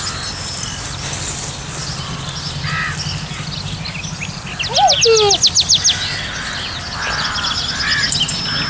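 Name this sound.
cattle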